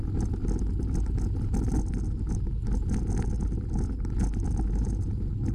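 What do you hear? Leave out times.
Steady low rumble of a bicycle ride heard from a camera on the moving bike: wind rushing over the microphone and the tyres rolling on the asphalt trail.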